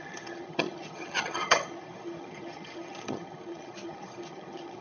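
A spoon clinking and scraping as it digs into a baked pot pie, in a few sharp clicks, the loudest cluster about one and a half seconds in.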